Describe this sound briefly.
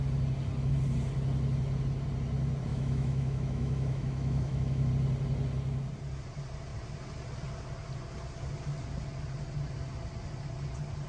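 Motorboat engine running steadily while under way, a low hum over a wash of water and air noise.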